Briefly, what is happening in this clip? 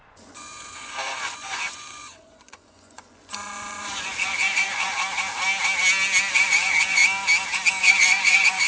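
Wood lathe running while a drill bit in the tailstock chuck is fed into the spinning sycamore blank. The bit gives a loud, pitched screech in two long passes.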